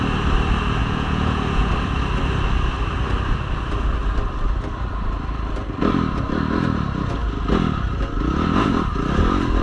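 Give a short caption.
Dirt bike engine under way, its pitch rising and falling as the throttle opens and closes, over a rattle of gravel under the tyres.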